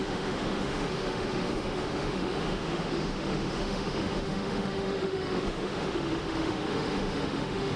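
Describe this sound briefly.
2011 Gillig Advantage transit bus running, heard from inside the passenger cabin: a steady drivetrain drone mixed with road noise.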